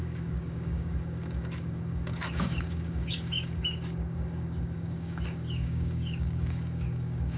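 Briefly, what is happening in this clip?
Domestic hen moving about a nest box.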